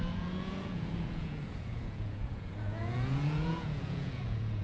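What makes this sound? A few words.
motorcycle engine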